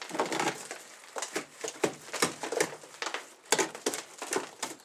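Rusted-through steel cab floor of an old truck crunching, scraping and cracking as pieces are worked loose by hand, with loose mud and rust flakes pattering down. The rust has eaten the floor pan through.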